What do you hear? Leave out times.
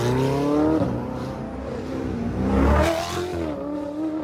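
Ferrari engines accelerating hard.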